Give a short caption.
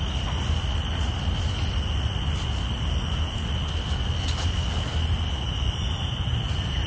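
Insects droning steadily in the surrounding trees, a continuous high-pitched whine with a fainter, higher whine above it, over a steady low rumble.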